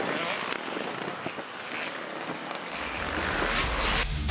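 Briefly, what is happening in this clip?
Motocross dirt bike engines revving up and down.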